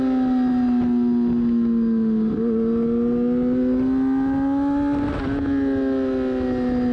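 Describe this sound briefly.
Racing motorcycle engine heard from on board at race speed.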